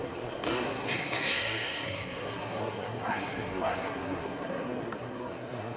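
A table tennis rally ending: a sharp hit about half a second in, then high-pitched shouts and a short spell of voices cheering the point.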